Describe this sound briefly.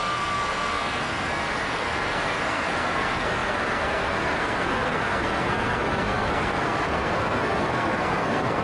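Loud rushing airflow over a high-power rocket's onboard camera in flight, growing gradually louder.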